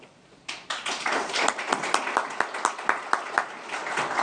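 Audience applauding, starting about a second in, with one pair of hands clapping loudly and evenly about four times a second over the crowd's applause before it dies away near the end.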